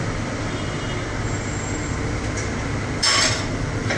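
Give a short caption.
Metal kitchenware clanking: steel ladle, strainer and pans knocking together.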